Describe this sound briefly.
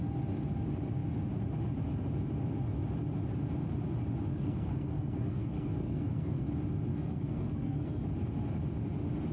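Airbus A350's jet engines at takeoff power, heard inside the cabin during the takeoff roll: a loud, steady rumble with a thin whine that climbs slowly in pitch as the aircraft gathers speed.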